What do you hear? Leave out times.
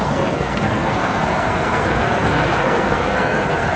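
S gauge model trains running on a show layout: a steady rumble of wheels on the track under the constant murmur of a crowded exhibition hall.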